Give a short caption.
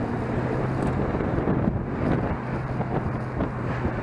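Mazda MX-5's four-cylinder engine running hard on track.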